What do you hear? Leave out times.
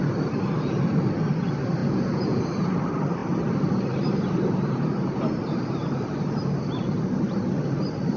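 Steady low drone of a distant engine, which the uploader suspects comes from a powered paraglider (paramotor) in the air.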